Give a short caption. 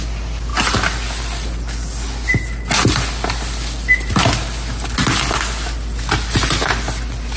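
A metal utensil knocking and scraping against a plastic container as cubed butter is mashed into flour and spices. The clicks and taps come irregularly, a few louder knocks among them.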